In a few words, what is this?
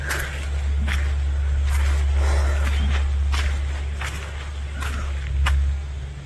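footsteps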